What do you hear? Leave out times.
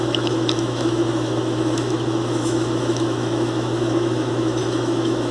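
Steady mechanical hum with a constant mid-pitched tone.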